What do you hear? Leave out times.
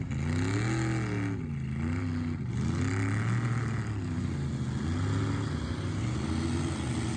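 OBS Chevy pickup's engine revving hard again and again while working through a mud bog.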